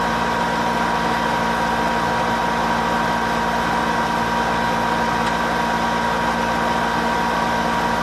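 Steady room tone: an even hiss with a constant hum at several fixed pitches, unchanging throughout.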